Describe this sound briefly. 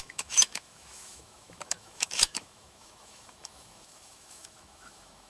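Sharp metallic clicks of a shotgun being handled.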